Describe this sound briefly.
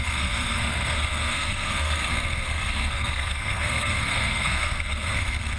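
Steady wind rush buffeting the microphone and low rumble of the wheels on hard cracked lakebed, heard from onboard a solid-wing land yacht under sail.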